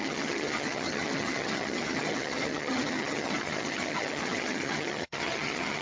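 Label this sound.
stream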